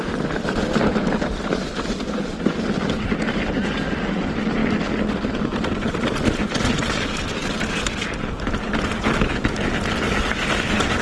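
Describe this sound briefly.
Wind buffeting a helmet-mounted action camera's microphone with the rumble of mountain bike tyres rolling over the trail, steady throughout.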